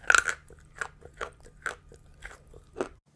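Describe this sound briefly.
Close-miked biting and crunching of chalk pieces.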